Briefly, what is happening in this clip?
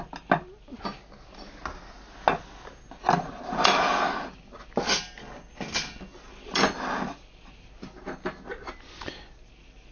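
Metal serving tongs clinking against a stainless steel pot and ceramic plates.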